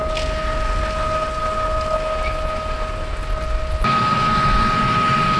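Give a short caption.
Steady, even-pitched machine whine from the running tractor and planter.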